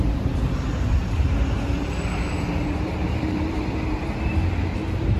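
Road traffic on a city street: a motor vehicle's engine running with a steady hum over a low rumble.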